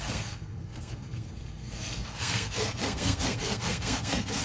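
Paper towel rubbed hard back and forth over a tooled leather belt, wiping off antique finish paste, in quick, regular strokes at several a second. The strokes ease off briefly shortly after the start, then pick up again. The paste has dried a little too long, so it takes extra scrubbing to lift.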